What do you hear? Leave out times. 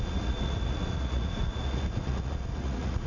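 Wind rushing over the microphone of an FPV drone's onboard camera in flight, a loud steady buffeting.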